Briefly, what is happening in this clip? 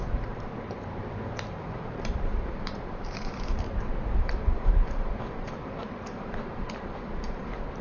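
A person chewing soft rumali roti, with frequent sharp mouth clicks and smacks scattered throughout.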